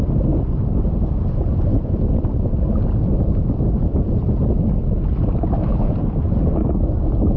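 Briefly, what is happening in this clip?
Steady rush of wind buffeting the microphone of a camera mounted on a windfoil rig, mixed with the hiss and splash of water spray from the foil cutting through the water.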